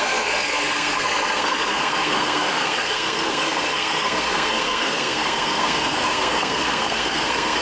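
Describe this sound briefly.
Black & Decker PowerPro electric hand mixer running at a steady speed, its beaters creaming brown sugar and butter in a glass bowl, with a steady whine.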